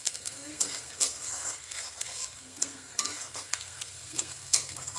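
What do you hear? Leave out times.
Sliced onions sizzling in hot oil in a metal kadai, with a metal spatula stirring them and scraping and knocking against the pan in an irregular run of clinks.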